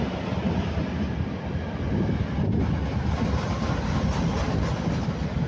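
Freight train of open-top gondola wagons rolling past: a steady rumble of steel wheels on rail, with a louder thud about two and a half seconds in.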